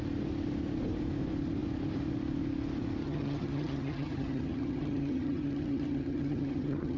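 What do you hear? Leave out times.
Yamaha TW200's air-cooled 196cc single-cylinder four-stroke engine running at a steady, nearly constant pitch while the dirt bike cruises along a dirt trail.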